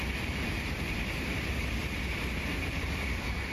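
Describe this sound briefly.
An N700S Shinkansen passing through the station at speed on the through track.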